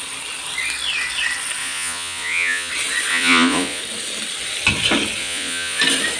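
Long beans and dried shrimp sizzling steadily in an aluminium wok, with a metal spatula scraping and stirring through them three times in the second half.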